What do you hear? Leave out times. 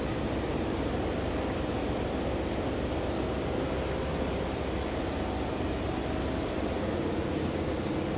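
Biplane engine and propeller running steadily in flight, a loud continuous drone, heard together with a heavy rush of wind from the slipstream.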